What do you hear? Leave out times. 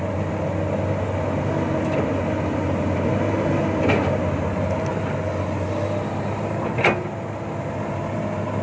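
Komatsu PC200 hydraulic excavator running steadily as it digs rocky soil, with several sharp metallic clanks from the bucket striking stones.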